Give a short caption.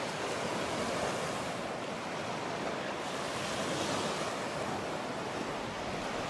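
Katun river whitewater rushing and churning through the standing waves of a rapid, a steady rush of water heard close up.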